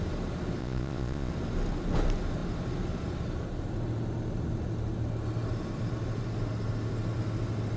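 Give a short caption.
Engine and tyre noise of a truck driving at motorway speed, heard inside the cab as a steady low drone.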